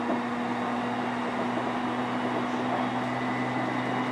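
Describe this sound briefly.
Onboard running sound of a JR East E531 series electric train heard inside its motor car: a steady rumble of wheels on rail with the held whine of the VVVF inverter-driven traction motors.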